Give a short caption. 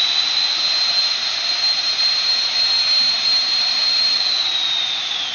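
Black Diamond portable lifter's electric winch motor running to lower the mast and top panel.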